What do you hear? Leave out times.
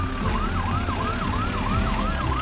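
Ambulance siren wailing in slow falling and rising sweeps.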